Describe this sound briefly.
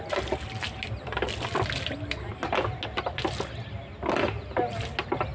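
Petrol pouring from a plastic bottle and splashing into pond water, in uneven glugs and splashes.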